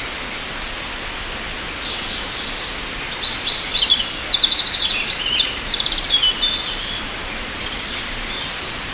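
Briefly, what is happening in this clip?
Several birds chirping and singing, a busy overlapping mix of quick high calls, whistles and short trills over a faint steady hiss.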